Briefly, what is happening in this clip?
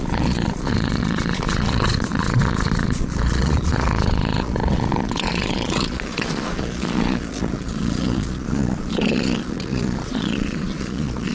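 Black-and-white stray cat purring close to the microphone as it is stroked and rubs against the hand.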